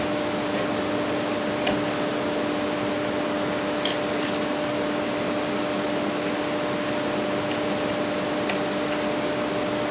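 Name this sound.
wheelbarrow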